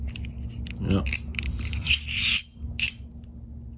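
Reate Exo-M gravity knife with a titanium handle and a double-edged Elmax blade being closed: a brief metallic sliding scrape and three sharp clicks as the blade is drawn back into the handle and snaps into place.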